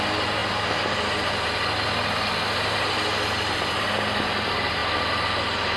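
Steady rush of wind and water on a sailboat under way, with a constant low hum underneath.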